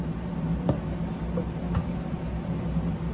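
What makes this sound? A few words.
spoon and bowl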